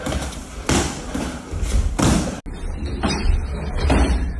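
Punches in boxing gloves landing on a training partner's raised gloves and on focus mitts: four separate hits, roughly a second apart.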